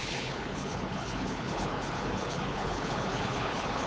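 Marker pen writing on a whiteboard: faint, short strokes of the felt tip against the board, one after another.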